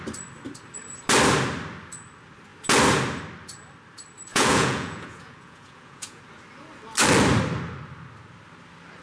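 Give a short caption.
Smith & Wesson Model 329PD .44 Magnum revolver fired at a slow pace.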